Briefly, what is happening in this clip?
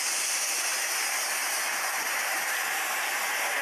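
Steady hiss and hum of a stopped Meitetsu commuter electric train standing at the platform.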